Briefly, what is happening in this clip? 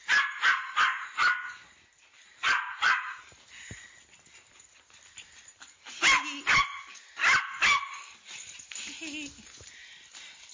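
A small dog barking.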